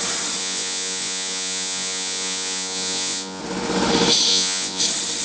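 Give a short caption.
CNC milling machine's spindle running at top speed with a steady high hiss and hum while a 1/16-inch end mill cuts a cam groove into a brass disk on its first, shallow pass.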